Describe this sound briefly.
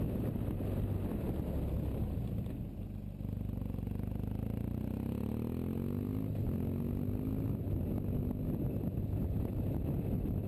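BMW R1200GS boxer-twin engine running on the move over cobblestones, with the rumble and clatter of tyres on the cobbles.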